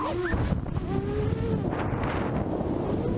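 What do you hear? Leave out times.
Electric motors and propellers of a small FPV drone whining in flight, the pitch swooping up and down several times as the throttle changes, over a steady rush of wind on the onboard microphone.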